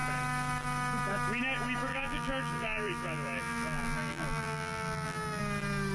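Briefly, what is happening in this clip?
Electric motor driving the feed-system pump, running at a steady high whine with a stack of even tones.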